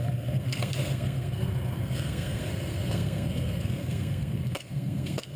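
Steady low rumble with two sharp airsoft gun shots near the end, a little over half a second apart.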